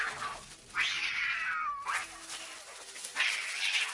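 Domestic cats yowling (caterwauling) in a fighting standoff: a string of drawn-out wavering yowls, each sliding down in pitch, about a second apart.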